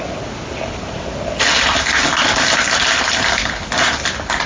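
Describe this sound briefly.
Paper parcel wrapping crinkling and rustling as hands pull and tear at it.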